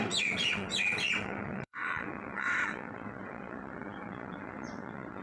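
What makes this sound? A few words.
crow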